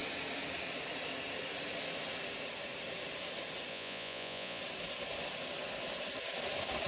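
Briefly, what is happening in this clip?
Diesel-fuelled Garrett GTP30 gas-turbine auxiliary power unit starting.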